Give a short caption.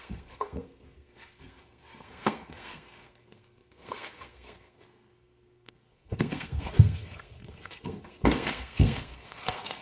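Irregular knocks, thuds and rustling from objects being handled and moved about.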